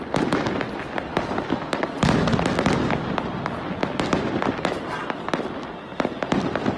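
Many fireworks going off at once: a dense, irregular run of sharp bangs and crackles over a steady low rumble, thinning a little toward the end.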